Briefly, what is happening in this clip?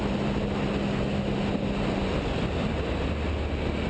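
2011 Triumph Speed Triple's 1050 cc inline three-cylinder engine under way at cruising speed.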